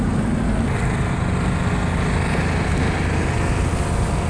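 Engines running steadily: a low rumble with a steady hum whose pitch shifts about half a second in.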